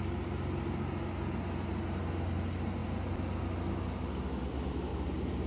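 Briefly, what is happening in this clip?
Diesel engines of a JCB 3DX Super backhoe loader and a loaded Tata 2518 dump truck running hard under load as the backhoe's front bucket pushes the truck uphill.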